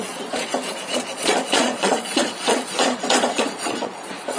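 A spoon scraping against a tawa griddle to loosen a freshly cooked naan, in a quick run of rasping strokes about three a second.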